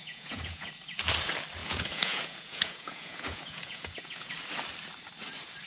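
A steady, high-pitched insect drone, like crickets or cicadas, runs throughout, with scattered rustling and a few light knocks in the first half, like someone moving through the undergrowth.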